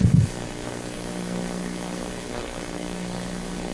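Steady electrical mains hum in the microphone and sound system. A few short low thumps come right at the start.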